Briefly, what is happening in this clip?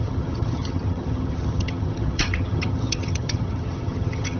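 Light metallic clicks and ticks, scattered and irregular, as a small hand tool turns and seats the screws of a Harley-Davidson timing cover.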